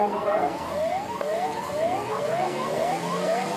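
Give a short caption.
Siren sounding a fast yelp.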